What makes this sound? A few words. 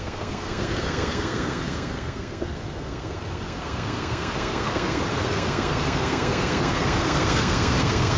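noise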